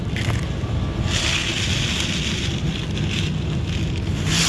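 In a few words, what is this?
rustling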